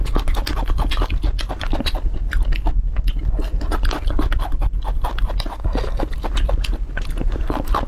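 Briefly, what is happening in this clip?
Close-miked crunchy chewing of crispy fried food: a dense run of crackling crunches, broken by a few short pauses.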